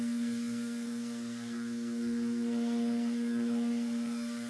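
Electric orbital sheet sander running on a wooden plank: a steady hum with a few faint clicks.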